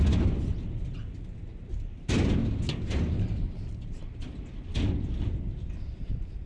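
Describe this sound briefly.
Wind buffeting a phone's microphone as a heavy, uneven rumble, with irregular thumps and knocks.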